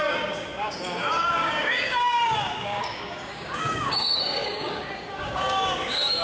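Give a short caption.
Basketball game sounds in an echoing gym: the ball bouncing on the hardwood, sneakers squeaking, and players and spectators calling out indistinctly.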